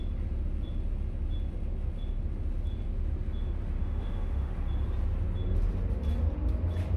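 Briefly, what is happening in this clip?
Volvo B7TL double-decker's six-cylinder Volvo D7C diesel heard from inside the bus: the engine note falls as the bus slows to a stop.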